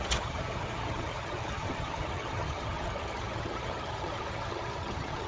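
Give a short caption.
Steady rushing of running water from a stream.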